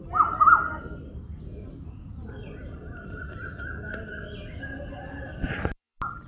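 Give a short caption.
Rose-ringed (Indian ringneck) parakeets calling.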